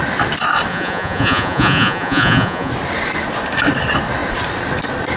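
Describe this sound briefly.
Steel tweezers and small lock pins clicking against the metal lock cylinder and a wooden pin tray as the pins are pulled out and set down.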